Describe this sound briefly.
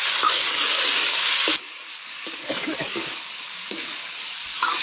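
Buffalo meat frying in hot oil in a cooking pot, a steady sizzle.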